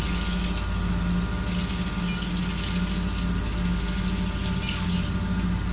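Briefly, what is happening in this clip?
Bathroom faucet running, a steady stream of water into the sink, over a low steady drone that pulses slightly.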